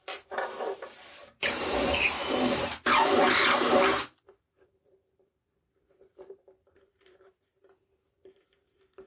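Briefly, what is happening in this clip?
Threaded metal inserts being driven into a plywood table top with a hex key: rasping, scraping bursts as the insert threads cut into the wood, two loud spells with quick repeated strokes, and light metal clicks between them.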